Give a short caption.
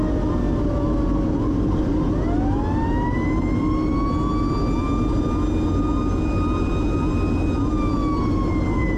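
Fire engine siren on a slow wail.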